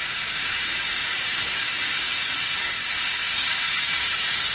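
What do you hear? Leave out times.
Bandsaw running with a shop vacuum pulling dust from it, while the blade cuts through half-inch cabinet board: an even, steady hiss that holds throughout.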